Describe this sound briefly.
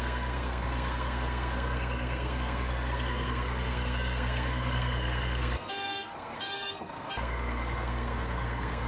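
Heavy truck engine sound running at a steady idle.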